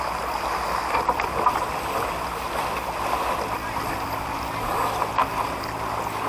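A small yacht under way: a steady wash of water and wind noise with a low, even hum beneath it, and a couple of light knocks, one about one and a half seconds in and one near the end.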